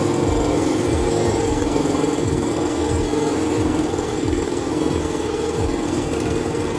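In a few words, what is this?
motorcycle engine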